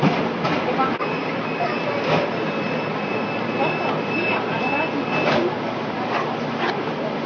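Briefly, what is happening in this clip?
Steady hum inside a C-Train light-rail car standing at a station, with passengers' voices in the background.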